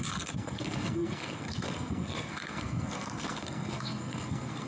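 Crunchy snack being bitten and chewed close up: a run of short, crackly clicks and crunches.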